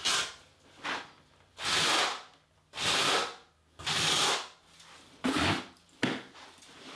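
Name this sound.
trowel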